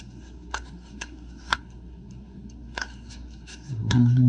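Metal spoon scraping the pineapple topping out of a plastic cottage cheese cup's topping compartment, heard as a handful of separate sharp clicks and scrapes against the plastic. Near the end a man hums briefly on one pitch.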